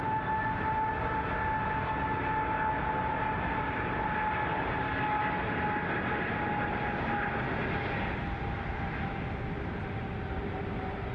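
The two GE90 turbofans of a Boeing 777 on the takeoff roll, a loud steady roar with a high fan whine that slowly falls in pitch.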